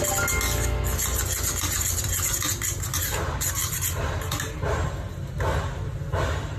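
Metal fork scraping and stirring against a ceramic bowl in repeated short, irregular strokes, mixing mashed banana.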